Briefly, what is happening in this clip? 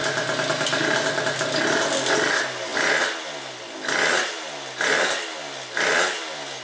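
A 72cc Polini-kitted Honda Elite two-stroke scooter engine with a prototype S23 expansion-chamber pipe, running on its stand.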